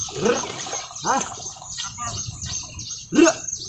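A man's short rising calls to a pair of plough oxen, three of them, the last and loudest near the end, with high chirping, likely birds, throughout.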